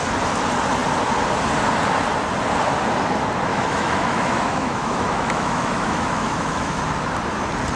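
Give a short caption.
Steady city street traffic.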